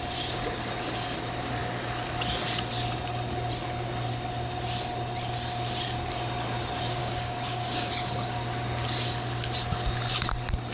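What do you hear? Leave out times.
Steady rush of water pouring over a river spillway, with a constant low hum under it and faint bird chirps.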